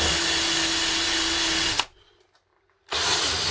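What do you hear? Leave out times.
Cordless drill spinning a nylon abrasive brush against the steel shaft of a Piaggio Ape 50 starter motor to clean its surface: a steady motor whir with a scrubbing hiss.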